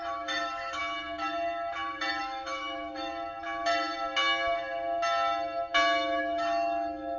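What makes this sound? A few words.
church bell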